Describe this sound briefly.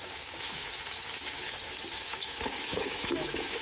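Chopped onion sizzling as it sautés in hot oil in a metal pot.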